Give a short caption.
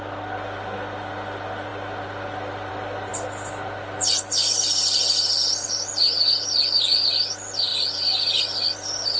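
Metal lathe running steadily as it turns a brass bar, a constant hum with several fixed tones.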